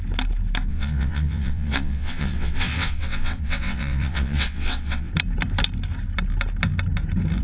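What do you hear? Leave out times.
Steady low rumble with constant clicking and rattling, picked up by a camera mounted on a rowing double scull: wind on the microphone and the mount shaking as the boat moves through the water.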